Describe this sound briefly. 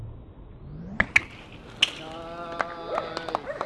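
BMX bike tyres rolling over concrete with a steady rumble, broken by several sharp clacks and thuds as the bike lands and strikes the ground.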